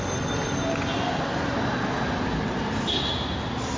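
Steady street traffic noise, with a sharp click about a second in and a brief high-pitched tone near the end.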